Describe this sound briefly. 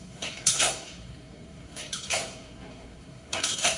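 Scattered light metallic clinks and knocks, about half a dozen, from the hoist chains and lifting brackets as an engine hoist takes up the weight of a Jaguar XK six-cylinder engine's cylinder head to lift it off the block.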